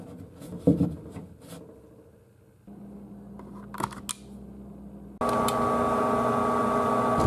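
Rubbing and a few clicks as a thermostat switch is set, then about five and a half seconds in a Fasco A170 furnace draft inducer motor starts suddenly and runs with a steady whine. It is a freshly installed replacement for a motor that had failed to a hum, and it runs smoothly.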